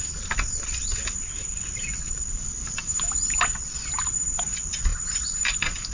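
A steady high cricket buzz, with irregular sharp clicks and crackles on top of it about once or twice a second. The hunters take the crackling for a crab crunching in its hole.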